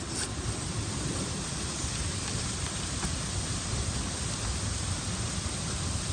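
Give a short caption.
Steady outdoor hiss.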